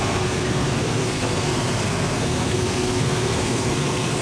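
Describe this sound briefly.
Diesel locomotives at the head of a loaded Norfolk Southern coal train, running loud and steady as they haul upgrade and approach.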